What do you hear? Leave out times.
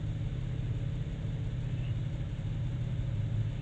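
Heavy diesel engines of mining equipment running with a steady low drone.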